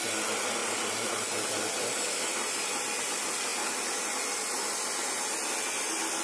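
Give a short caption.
DeWalt abrasive chop saw cutting through square steel tube: a steady, loud grinding of the spinning cut-off disc biting into the metal.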